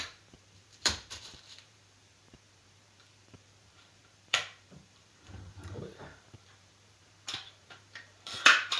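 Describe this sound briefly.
Crosman Legacy 1000 multi-pump pneumatic air rifle being pumped up to charge it for a shot.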